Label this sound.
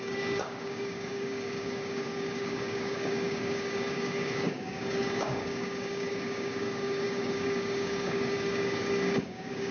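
bowling machine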